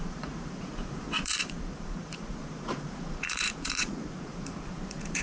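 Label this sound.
lure and can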